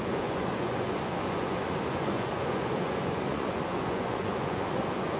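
Whitewater of Thunder Falls rushing steadily over rock ledges, an even, unbroken sound of falling water.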